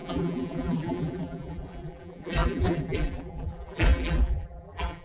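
Schindler 3300 elevator's automatic sliding doors in motion, a steady low rumble with several knocks; the loudest knock comes about three and a half seconds in.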